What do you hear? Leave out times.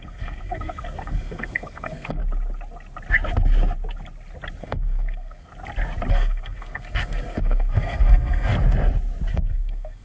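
Kayak being paddled.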